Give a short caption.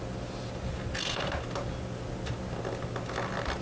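Paper rustling as the pages of a picture book are handled and turned, in a few short brushes and scrapes, over a faint steady hum.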